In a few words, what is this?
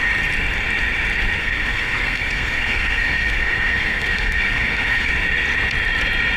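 river water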